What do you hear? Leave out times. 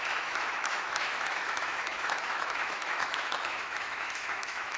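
Audience applauding.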